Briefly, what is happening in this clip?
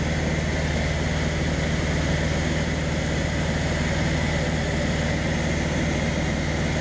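Single-engine light aircraft's piston engine and propeller droning steadily, heard from inside the cockpit, with a deep hum and no change in pitch or level.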